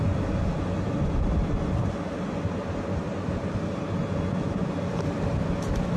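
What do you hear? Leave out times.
A steady mechanical hum and hiss with a faint held tone, broken by a few sharp clicks of river rocks being lifted and knocked together by hand.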